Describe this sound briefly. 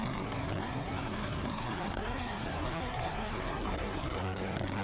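Racing kart's single-cylinder four-stroke engine running on track, its pitch drifting up and down with throttle, picked up by an onboard camera microphone so close that the sound is overloaded and distorted throughout.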